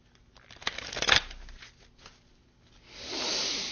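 Oracle cards being handled: a quick riffle of cards about a second in, then a soft swish of cards near the end.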